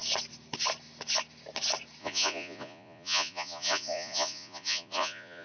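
Stack of 2019 Topps Allen & Ginter baseball cards being flipped through by hand, cardboard sliding against cardboard in a dozen or so soft, short swishes, about two a second.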